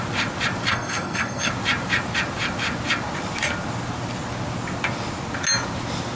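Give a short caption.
Small metal clicks and clinks of a bicycle rear hub being taken apart by hand, its axle, cone and locknut loosened until the loose ball bearings lie open.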